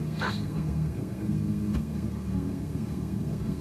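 Low, steady hum and rumble from the band's amplifiers and sound system left on between songs in a rehearsal studio, with a brief spoken "ah" about half a second in and a single click near two seconds.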